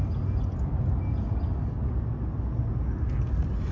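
Steady low outdoor background rumble with no distinct events, and a faint short high chirp about a second in.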